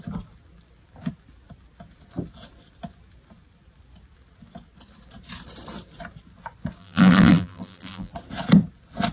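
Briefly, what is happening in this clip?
Handling noises while a battery is fitted into an RC boat's hull: irregular clicks, scrapes and rustles of plastic parts, with pauses.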